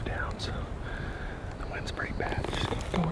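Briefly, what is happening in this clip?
Men whispering in short, hushed exchanges, with scattered light crackles and snaps of footsteps on dry twigs on the forest floor.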